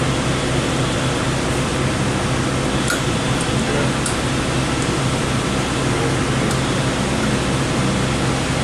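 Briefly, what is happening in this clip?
Steady low mechanical hum, with a few sharp metal clicks as a wrench is fitted to and worked on the nut atop the valve's spring-loaded stem.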